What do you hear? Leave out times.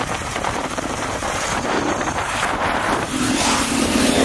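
Motorcycle and city traffic running, with a steady road and engine noise.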